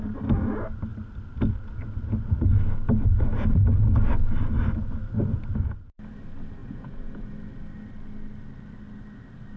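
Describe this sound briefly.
Water sloshing against a plastic kayak hull, with wind on the microphone and knocks from handling on deck.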